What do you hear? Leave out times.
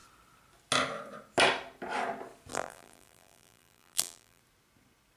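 Scissors cutting 550 paracord and being handled.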